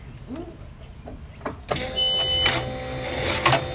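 A few clicks, then about two seconds in a small electric motor starts a steady whine and a short high-pitched beep sounds, as the ski race boat's electrics are switched on with its engine not yet running.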